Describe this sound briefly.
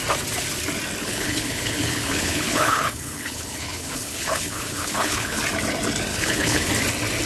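Water from a garden hose pouring steadily into a plastic tub that is already nearly full, splashing onto the water surface.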